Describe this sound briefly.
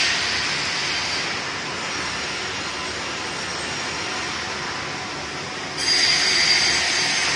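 Sawmill band saws running and cutting logs.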